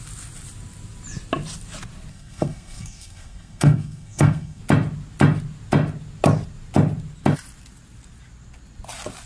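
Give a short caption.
Wooden pestle pounding cassava leaves in a mortar. It starts with a few scattered knocks.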